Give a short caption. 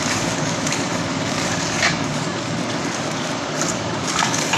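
Thin plastic bags crinkling and hard plastic trimmer guard combs clicking against each other as they are handled, a few sharp clicks over a steady hiss.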